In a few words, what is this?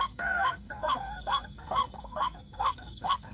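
waterhen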